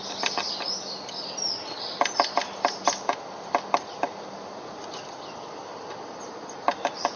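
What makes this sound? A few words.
bird pecking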